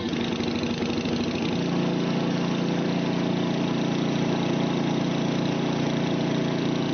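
PowerSmart 24-inch gas snowblower engine, just started cold after priming. It runs unevenly at first and settles into a steady run about one and a half seconds in.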